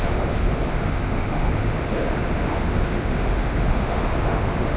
Zhongzheng Rd., Shilin - Walking in the street
Walking in the street, Direction to the MRT station, Binaural recordings, Zoom H6+ Soundman OKM II